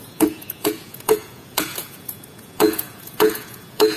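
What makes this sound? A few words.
wood chopping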